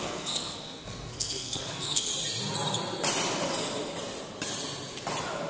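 Badminton rally: rackets striking the shuttlecock in a quick back-and-forth, sharp hits every half second to a second, over the chatter of spectators.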